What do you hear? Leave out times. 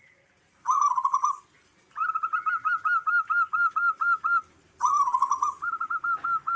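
Zebra doves (perkutut) cooing: repeated phrases, each opening with a louder note and running on into a fast string of short staccato coos. The phrases come at two slightly different pitches that alternate, two birds answering each other.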